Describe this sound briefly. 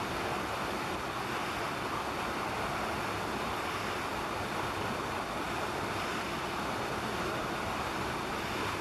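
A woodland brook cascading over rock ledges into a pool: a loud, steady rush of falling water.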